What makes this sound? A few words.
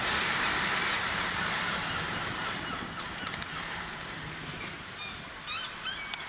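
bus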